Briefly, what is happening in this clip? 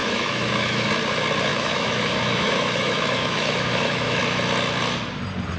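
Antique Allis-Chalmers farm tractor engine working under load at steady throttle, dragging a weight-transfer pulling sled.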